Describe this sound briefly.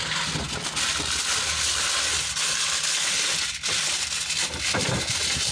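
Aluminium foil and baking paper crinkling and crumpling as fish are wrapped into parcels for cooking.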